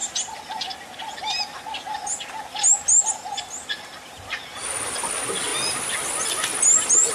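Forest ambience: several birds chirping in short, quick sweeping notes over a rapid pulsing call that stops about halfway. About four and a half seconds in, the background changes and a thin, steady, high-pitched tone joins, with more chirps near the end.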